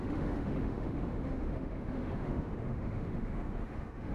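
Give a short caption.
KTM Duke 250's single-cylinder engine accelerating hard in third gear.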